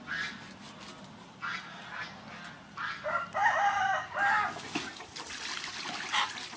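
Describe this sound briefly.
A knife chopping fish on a wooden chopping block.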